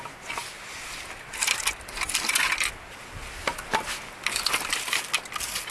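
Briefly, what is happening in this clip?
Split firewood being handled: sticks knocking and scraping against each other, with several sharp wooden clicks.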